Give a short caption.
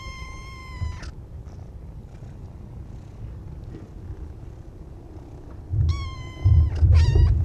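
Tabby kitten meowing.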